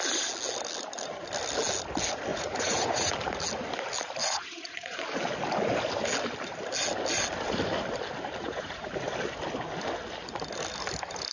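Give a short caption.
Spinning reel's drag clicking rapidly as a hooked king salmon runs with the current and strips line off the spool.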